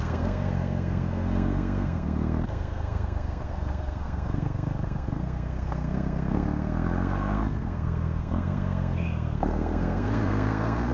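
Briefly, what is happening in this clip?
KTM Duke 390's single-cylinder engine with its stock exhaust removed, running under riding, the revs rising and falling several times.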